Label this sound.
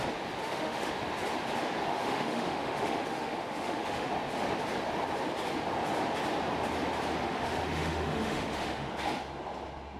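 passing train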